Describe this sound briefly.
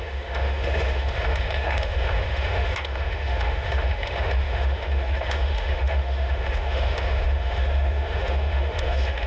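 Steady low rumble of wind buffeting and road vibration picked up by a handlebar-mounted camera on a road bike riding on asphalt, with scattered light clicks and rattles.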